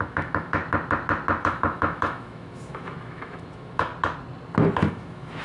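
An orange plastic bucket of soap batter being knocked to empty it over the mould: a quick even run of about a dozen light knocks, about five a second. Then two more knocks and a heavier thump with a couple of smaller knocks as the bucket is set down on the counter.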